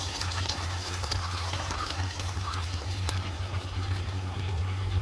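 Shallow water trickling along a muddy wash, over a steady low rumble.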